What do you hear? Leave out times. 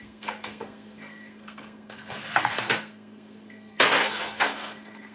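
A kitchen oven being loaded: the door opens and shuts with knocks and the clatter of a metal broiler pan.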